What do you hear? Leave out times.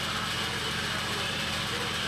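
Large sawmill band saw running steadily: a loud, constant drone from its drive and blade, with a fast, even pulsing in the low end.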